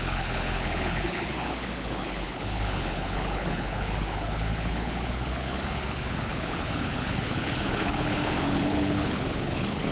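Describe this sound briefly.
Heavy Isuzu diesel trucks passing close by on a steep bend, their engines running under load.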